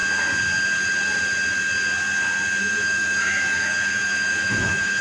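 A steady high-pitched electrical whine with a low hum underneath, and a soft low thump near the end.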